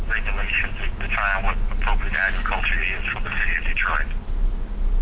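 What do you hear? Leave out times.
A person speaking over a telephone line.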